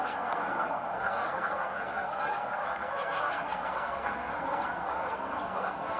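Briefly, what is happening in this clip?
A large flock of geese honking continuously, many calls overlapping into a steady chorus.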